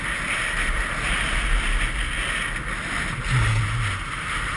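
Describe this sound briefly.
A snowboard sliding and carving over packed snow, a steady scraping hiss, with wind buffeting the microphone as a low rumble.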